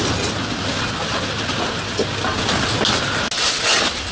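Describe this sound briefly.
OSB board pieces being handled on a wooden workbench, with a few sharp knocks and clatters over a steady background noise.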